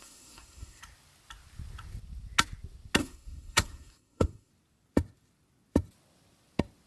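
Pestle pounding dried palmyra sprouts with garlic in a mortar to grind them into flour: a few soft knocks at first, then sharp, even strikes about one every three-quarters of a second.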